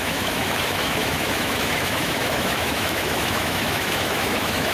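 Steady rushing of a flowing stream.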